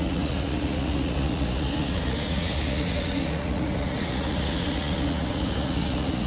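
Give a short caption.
SATA 5000 RP Phaser compressed-air spray gun hissing as it sprays waterborne basecoat, the hiss swelling and easing with each pass. Under it runs a steady low hum.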